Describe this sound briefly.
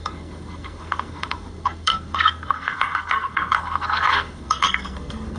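A metal spoon stirring a dark sauce in a white gravy boat, clinking quickly and unevenly against its sides.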